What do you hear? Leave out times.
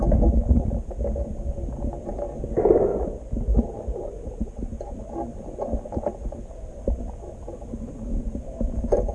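Muffled underwater sound of a swimming pool picked up by a submerged camera.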